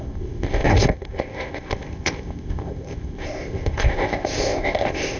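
Handling noise close to the microphone: one loud knock about half a second in, a few sharp clicks, then a stretch of rustling and scraping with clicks as a finger brushes over the camera.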